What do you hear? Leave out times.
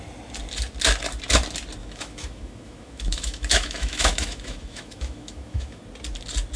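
Foil trading-card packs being torn open and their wrappers crinkled by hand, with light taps and rustles of cards and cardboard being handled.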